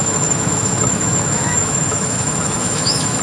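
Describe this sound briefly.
Insects buzzing in one steady high-pitched tone over a low background rumble.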